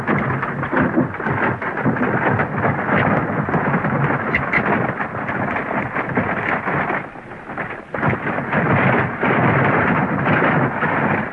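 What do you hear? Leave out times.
Horses galloping and pulling a wagon: a dense clatter of hoofbeats and rattling wheels.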